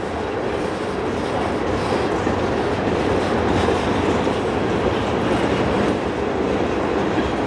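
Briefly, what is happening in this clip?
Freight cars of a long mixed freight train rolling past: centerbeam flatcars, boxcars and a tank car. Their steel wheels make a steady rumble on the rails, with the clickety-clack of wheels over rail joints and a few sharper clacks along the way.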